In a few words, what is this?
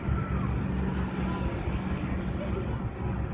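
bus engine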